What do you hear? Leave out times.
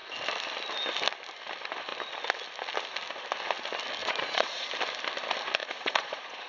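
Many New Year's fireworks going off at once across the city: a continuous dense crackle of firecrackers and rocket bursts.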